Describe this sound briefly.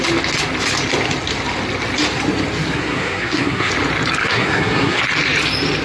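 A spoon stirring chicken pieces into thick masala in a frying pan, with irregular scrapes and clicks against the pan and a wet hiss.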